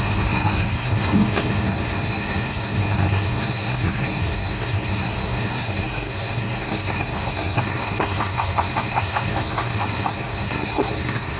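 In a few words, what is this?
chicken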